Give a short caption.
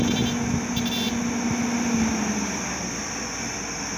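Hyundai crawler excavator's diesel engine running under load as its hydraulics push on the boom and bucket.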